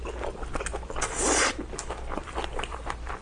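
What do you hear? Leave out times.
Close-up chewing of a mouthful of rice and kimchi stew wrapped in roasted seaweed (gim), with many small wet mouth clicks and smacks.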